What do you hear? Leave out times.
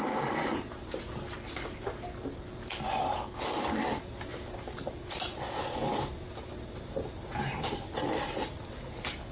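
People slurping noodles and chewing: loud, wet slurps at irregular intervals, some long and drawn out, with softer mouth sounds in between.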